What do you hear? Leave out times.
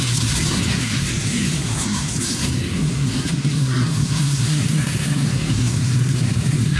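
Several motocross bikes running hard on a dirt track, their engines passing close and fading into the distance as they ride through a curve.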